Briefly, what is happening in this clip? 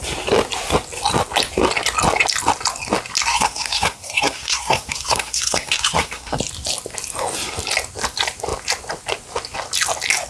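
Close-miked chewing and crunching of a mouthful of spicy bibimbap: a dense, continuous run of crisp, wet mouth clicks.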